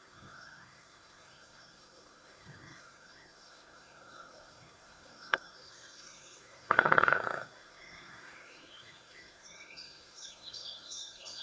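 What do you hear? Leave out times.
Woodpecker drumming on a beech trunk, picked up loud and piercing through the wood of the tree it is hammering.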